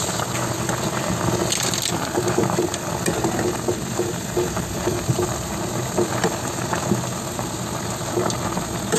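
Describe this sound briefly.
Instant noodles boiling in a metal pot, a steady bubbling hiss, with a spoon stirring them and clinking against the pot now and then.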